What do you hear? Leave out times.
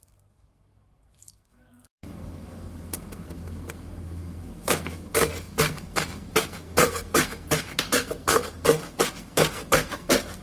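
Slime pressed and kneaded by hand, crackling and popping.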